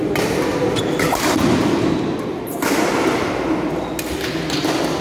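Badminton rackets striking the shuttlecock in a fast doubles rally: several sharp hits, roughly one a second, some in quick pairs, over the steady murmur of a crowded hall.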